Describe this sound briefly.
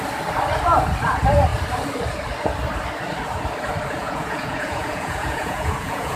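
Waterfall cascading over rocks.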